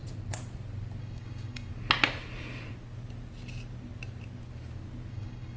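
Light clicks and taps of a small screwdriver and tiny screws and parts against an iPhone 8 Plus's metal frame and a metal parts tray during a teardown. The loudest is a pair of sharp clicks a little over one and a half seconds in, followed by a few faint ticks.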